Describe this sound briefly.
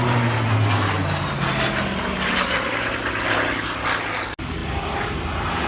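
Piston-engined propeller warbirds flying past, a steady engine drone whose pitch falls as an aircraft passes.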